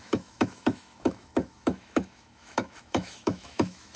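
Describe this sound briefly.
Rubber mallet striking a wooden hot-tub stave.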